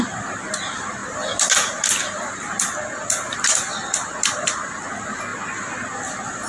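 Metal spoon clicking and scraping against a plastic bowl as coleslaw is scooped out and spread onto bread slices: a string of light, sharp clicks, about ten in the first five seconds.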